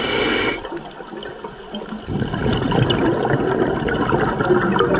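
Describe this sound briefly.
Scuba diver breathing through a regulator underwater.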